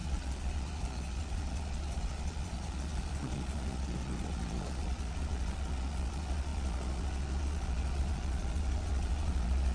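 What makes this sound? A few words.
aircraft engine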